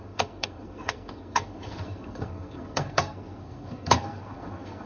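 Metal shelf-support clip clicking against the slotted stainless-steel rail inside an explosion-proof refrigerator as it is worked by hand: several sharp metallic clicks, the loudest about four seconds in.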